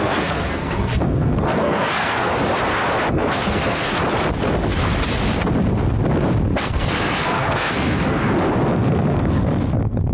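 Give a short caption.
Loud, steady wind roar buffeting the camera microphone, the rush of air in a skydiver's freefall.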